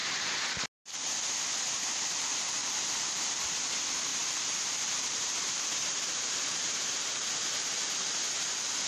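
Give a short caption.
Waterfall water pouring over rock ledges and splashing into a plunge pool: a loud, steady rush of noise.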